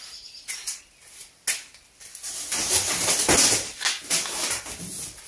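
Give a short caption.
Cardboard boxes and artificial Christmas tree branches being handled: scattered knocks and rustling.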